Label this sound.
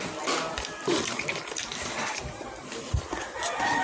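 rooster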